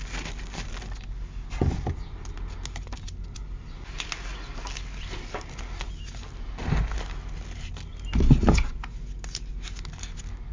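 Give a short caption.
Hands crushing and crumbling dyed gym chalk, with irregular dry crunches and crackles and soft powdery rubbing.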